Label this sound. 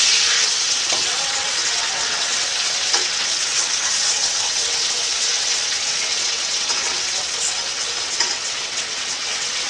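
frying fish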